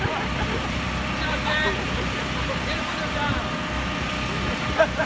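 Electric air blower of an inflatable jousting arena running with a steady low drone and faint hum, with brief laughter and a few words over it.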